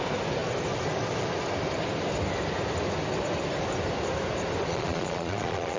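Sand pouring steadily from a model silo plant's feeder into the metal tipper body of an RC dump truck, an even hissing trickle over the continuous running of the plant's machinery.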